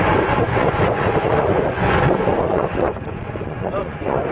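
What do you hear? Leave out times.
An open-top jeep's engine running as it drives along a rough dirt trail, with wind rumbling on the microphone and frequent knocks from the bumps.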